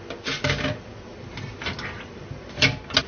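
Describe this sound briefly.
Aquarium stones and gravel knocking against a plastic mug as they are scooped out of a drained fish tank.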